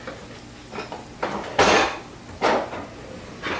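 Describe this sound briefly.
Kitchen utensils clinking and clattering as someone rummages through them: a scatter of separate knocks.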